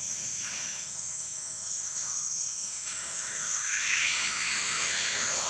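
Steady high-pitched drone of an insect chorus, with no let-up.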